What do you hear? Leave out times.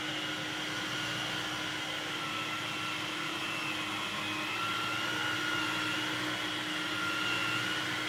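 Aerus (Electrolux) Guardian C135B cylinder vacuum cleaner running steadily with its power head on carpet: a constant hum under a high motor whine that wavers slightly in pitch.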